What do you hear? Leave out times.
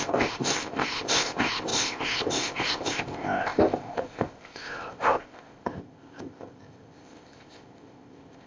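Small hand plane shaving a walnut tenon, paring it down to fit its housed mortise.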